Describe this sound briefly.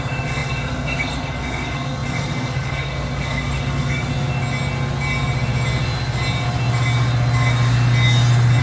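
Metra diesel commuter train at a station platform.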